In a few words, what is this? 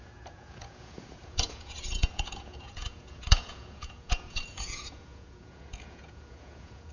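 hose clamp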